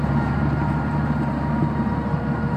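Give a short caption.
Kubota M6040SU tractor's diesel engine running steadily as it pushes wet mud with its front blade. It fades gradually as the tractor moves away.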